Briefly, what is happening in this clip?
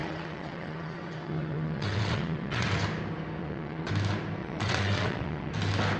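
Electric arc welding on a mild-steel gate frame: the arc gives a steady crackling hiss.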